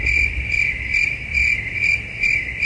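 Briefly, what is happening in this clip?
Cricket chirping.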